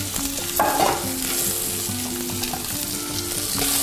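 Pieces of game meat sizzling in hot fat in a frying pan as they are seared, with a short knock or clink about a second in.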